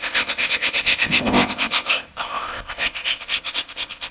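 A small hand scraper scrapes old silicone and filler residue off the edge of a kitchen worktop along the tile joint, in quick, rapid strokes. The strokes turn lighter about halfway through.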